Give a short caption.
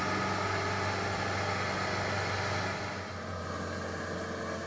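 Kubota DC-70 crawler combine harvester's diesel engine running loud and steady.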